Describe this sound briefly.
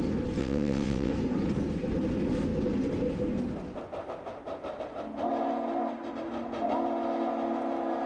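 Freight cars rolling and rattling over the rails, heard from aboard the train, with wheel clickety-clack.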